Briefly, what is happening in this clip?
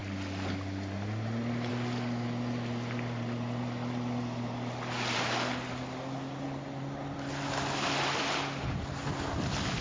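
Sea-Doo 215 jet-ski engine driving a small aluminium jet boat at speed.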